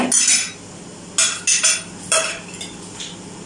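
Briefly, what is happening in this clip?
Glass jars and a metal lid being handled on a countertop.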